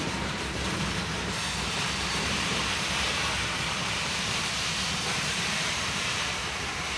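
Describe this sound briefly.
Loaded freight hopper cars rolling past, a steady rumble and hiss of steel wheels on the rails.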